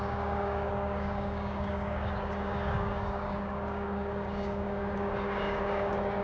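SNCF BB 69000 diesel-electric locomotive's engine heard across open country, a steady drone with a low hum, as it hauls a train of coaches.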